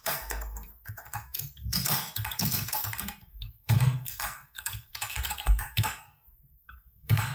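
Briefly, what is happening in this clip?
Typing on a computer keyboard: quick runs of keystrokes separated by short pauses.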